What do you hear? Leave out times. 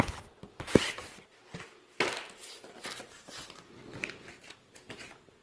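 Paper sticker sheets and their plastic and paper packaging being handled: irregular rustling and crinkling with small clicks.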